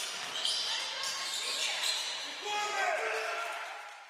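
Live sound of an indoor basketball game: a ball bouncing on the hardwood court and players' voices echoing around the gym. It grows louder about three seconds in.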